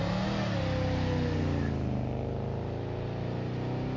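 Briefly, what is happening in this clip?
Pontiac cars' engines revving hard at drag-strip launches, their pitch rising as they accelerate away.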